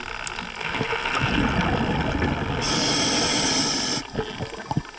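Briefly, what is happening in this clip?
Scuba diver breathing through a regulator underwater.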